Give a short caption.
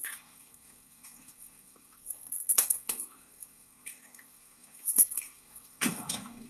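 Eggs being cracked open with sharp taps from the back of a kitchen knife and emptied into a stainless steel bowl holding a wire whisk. The taps and light metal clinks come in irregular clusters with short quiet gaps between.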